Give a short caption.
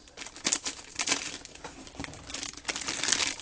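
Foil blind-bag wrapper crinkling and tearing as it is opened by hand, in irregular spells of crackling.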